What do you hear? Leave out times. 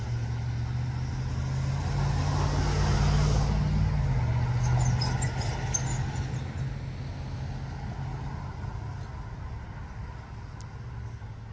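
Road traffic: cars and trucks driving by with a steady low rumble.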